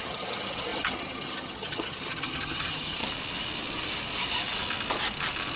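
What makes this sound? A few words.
fishing reel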